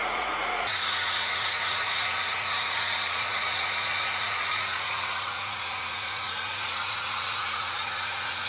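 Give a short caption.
Handheld hair dryer blowing steadily while drying hair, with a low motor hum under the rushing air.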